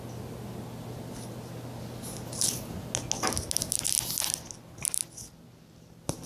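Crackling, scraping clicks of a phone being handled against its microphone, a dense run of sharp clicks in the middle followed by two lone clicks near the end, over a faint steady low hum.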